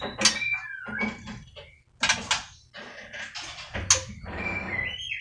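White-rumped shamas calling: a quick run of harsh, raspy notes mixed with short clear whistles, a few of which slide in pitch.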